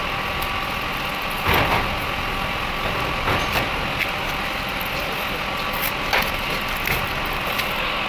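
Steady hum of running machinery, with a few sharp clicks and knocks from a metal compressor oil filter housing being handled. The loudest knock comes about one and a half seconds in.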